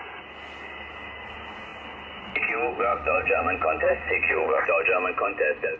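Amateur HF transceiver on 40-metre lower sideband: steady band hiss, then about two and a half seconds in a station's voice comes through, thin and narrow like a telephone.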